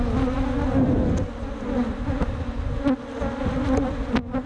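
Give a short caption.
Honey bees buzzing loudly around the microphone, a dense wavering hum of many wings that shifts in pitch as bees fly close: a defensive colony stirred up by the open hive.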